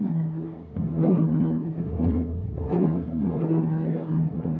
Digulleville, France - Wind inside a mast
Wind recorded inside a tube (windsurf mast), Zoom H6
10 December 2015, 11:20